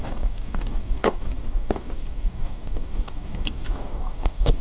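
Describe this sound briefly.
Close-up chewing and biting of chocolate-coated cream-filled confections: a run of small wet clicks and crackles of the thin chocolate shell.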